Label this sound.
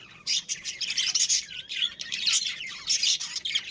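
budgerigar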